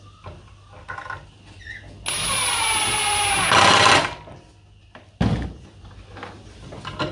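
Cordless drill driving a 75 mm screw through a timber cleat into the hive base: the motor runs steadily for about a second and a half, its pitch sagging a little as the screw bites, then goes louder and harsher for about half a second as the screw drives home. A dull thump follows a second later, with light handling clicks around it.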